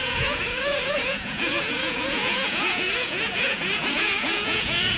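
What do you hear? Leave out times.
Several 1/8 scale off-road RC buggies racing at once, their small motors revving up and down in overlapping, constantly shifting whines.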